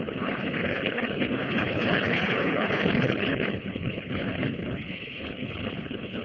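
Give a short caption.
Bald eagles shuffling in their nest, with a crackling rustle of dry sticks, grass and feathers close to the microphone.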